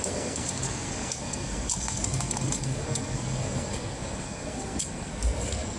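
Small metallic clicks and clinks of an impact-wrench socket being fitted onto car wheel lug nuts, over a steady background hum.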